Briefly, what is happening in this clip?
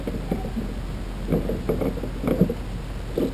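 Hands working at a boat trailer's bow winch and the boat's bow.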